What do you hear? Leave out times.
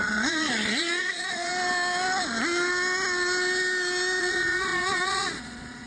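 Hobao Hyper 7 nitro RC buggy's .21 two-stroke glow engine, heard close from a camera on the car, revving up in about five throttle bursts and dropping back to idle between them.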